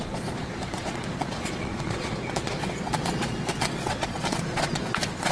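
Hoofbeats of a Trakehner gelding under saddle on sandy arena footing, cantering and then trotting, in a steady rhythm of soft strikes. There is one sharp click near the end.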